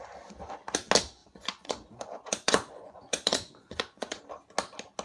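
Wooden fingerboard deck clacking and tapping in the hands, about a dozen sharp, irregular clicks, as its tail is snapped to test its pop.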